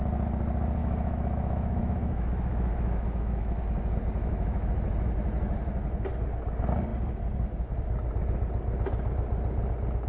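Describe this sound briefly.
Harley-Davidson Road King Classic's V-twin engine running steadily under way, heard from on the bike.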